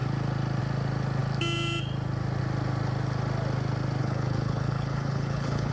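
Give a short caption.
TVS Ronin 225's single-cylinder engine running steadily while riding at road speed.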